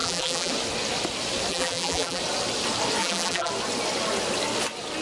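Mung bean pancakes (bindaetteok) frying in a shallow pool of oil on a flat griddle: a dense, steady sizzle that dips briefly near the end.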